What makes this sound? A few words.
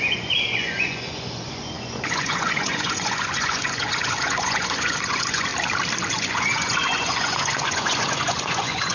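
brook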